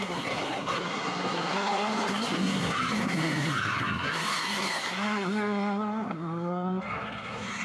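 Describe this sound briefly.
Škoda Fabia R5 rally car's turbocharged four-cylinder engine revving hard through the gears, its pitch climbing and falling again and again with each shift. Loud bursts of tyre and loose-surface noise come several times as the car is driven hard, over several passes cut together.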